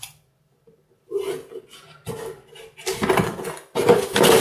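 Plastic and paper rustling and light knocks as a model kit's packaging is handled: cellophane-wrapped sprues, cardboard box and paper instruction sheet. It starts after about a second and grows louder from about three seconds in.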